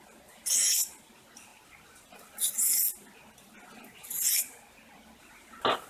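Steel knife blade drawn across a handheld diamond sharpening plate in three short scraping passes, each a brief hiss, a little under two seconds apart.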